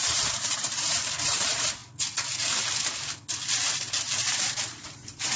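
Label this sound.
aluminium foil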